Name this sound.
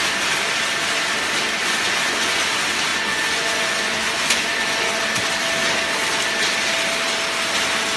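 baler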